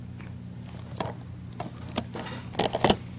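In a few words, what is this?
plastic wrap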